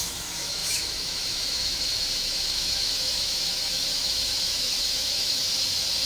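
Long Island Rail Road M7 railcar toilet flushing after its push button is pressed. A sharp click is followed by a steady high hiss as the bowl is rinsed, lasting about six seconds, and then a louder rush near the end before it dies down.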